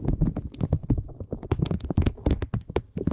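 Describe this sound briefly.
Thin, stiff vinyl film crinkling as it is handled.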